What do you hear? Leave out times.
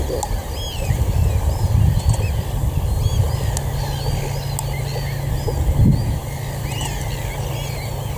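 A flock of waders calling at once.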